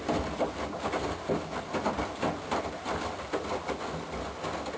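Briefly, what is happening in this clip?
Candy GrandO Plus front-loading washing machine turning its drum during a 40 °C wash: the wet clothes and water slosh and thud as they tumble, with many irregular clicks and knocks.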